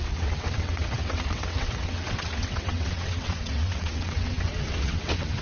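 Light rain falling on leaves and ground: an even hiss dotted with scattered drop ticks, one louder tick near the end.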